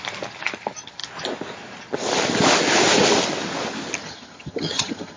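A Great Pyrenees mix dog chewing and tearing at a wrapped present, with small scattered crinkles and then a couple of seconds of dense rustling of wrapping paper and plastic packaging. A sharp click comes about four and a half seconds in.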